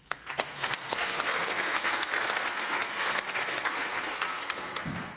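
Audience applauding, swelling up within the first second and dying away near the end.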